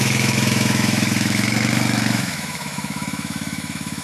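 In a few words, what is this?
ATV engine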